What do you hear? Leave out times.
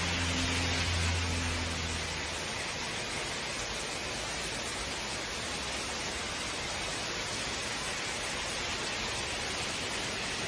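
Heavy rain falling in a steady, even hiss.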